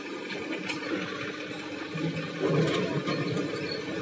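Diesel engines of an excavator and a tractor running steadily, with a louder, rougher stretch about two and a half seconds in.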